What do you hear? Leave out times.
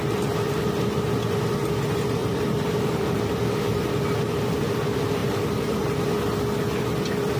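Cobblestones clattering steadily as they are carried along a conveyor chute, over a constant machine hum.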